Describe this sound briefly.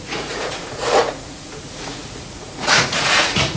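A paintbrush swept in broad strokes across a large canvas, about a dozen short, separate scrapes and swishes, some louder than others.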